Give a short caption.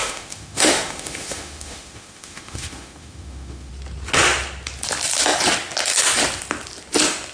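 Hands squeezing, kneading and stretching a large batch of slime full of small foam beads, making crackling, crunching clicks in quick bursts with a few short pauses.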